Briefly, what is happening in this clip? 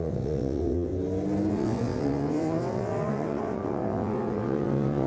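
JAF F4 formula race cars pulling away down the pit lane one after another, their engines revving. Several engine notes overlap, and each rises and falls in pitch as it passes.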